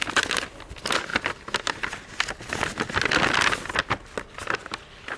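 Paper evidence collection envelope rustling and crinkling as it is handled with gloved hands, with scattered small clicks and the loudest rustle about three seconds in.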